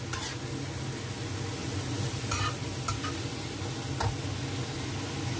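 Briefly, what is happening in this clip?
Bean sprouts and smoked duck sizzling in a hot wok while being stir-fried, with a metal spatula scraping and clacking against the pan now and then.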